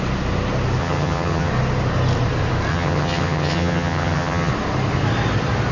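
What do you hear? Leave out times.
A steady low engine hum, like a motor vehicle running, with a few faint short clicks over it.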